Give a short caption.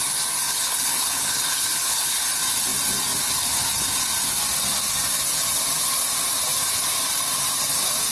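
A large band saw cutting through a mahogany log, a steady, mostly high-pitched noise that grows louder in a couple of stretches.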